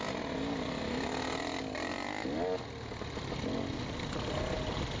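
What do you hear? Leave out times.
Dirt bike engines revving up and down with repeated rises and falls in pitch, heard from on board a bike as it rides the trail.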